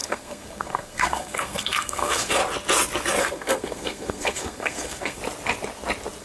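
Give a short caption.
Close-miked eating of a pan-fried Korean kimchi pancake (kimchijeon): bites with crisp crunching and moist chewing, a run of small clicks and crackles.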